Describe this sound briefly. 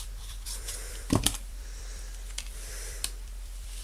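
Paper sheets rustling and sliding on a craft mat as they are handled.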